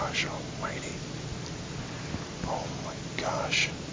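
A man whispering faintly: a few short, breathy sounds spread over the four seconds, the last near the end with a hiss.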